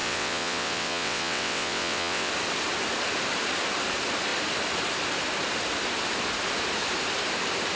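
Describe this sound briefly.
Mountain waterfall rushing steadily down a steep rock chute.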